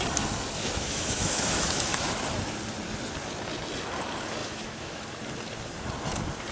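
Wind on the camera microphone: a steady rushing hiss that swells briefly about one and a half seconds in.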